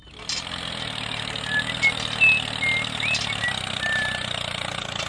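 Tractor engine running steadily at a low, even pitch, starting about half a second in. A few short high chirps sound over it.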